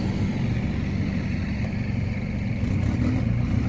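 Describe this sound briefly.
Diesel pickup truck engines running and being revved hard several times.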